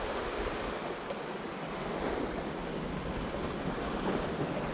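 Sea swell washing and surging over a kelp-covered rock ledge, a steady rushing of surf with wind buffeting the microphone.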